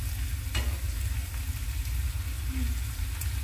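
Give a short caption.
Pasta-cooking water poured into a hot frying pan of spaghetti, sizzling and hissing. There is a steady low rumble underneath and a few sharp clicks.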